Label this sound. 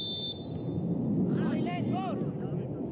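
whistle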